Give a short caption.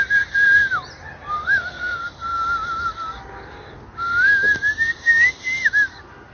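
A person whistling a tune: long held notes with slides up and down between them.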